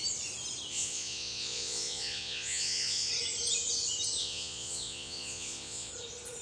A lot and a lot of juvenile Great Tit, Robin, Common Chaffinch, Common Buzzard, cyclists.
Thuin, Belgium, 3 June, ~11:00